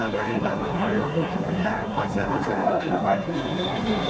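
Indistinct conversation between men, muffled as picked up by a hidden camera, over a steady background noise. A thin high whine comes in near the end.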